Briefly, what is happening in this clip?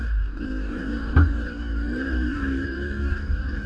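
Dirt bike engine running on a trail ride, its revs rising and falling, over a heavy low rumble, with several sharp knocks.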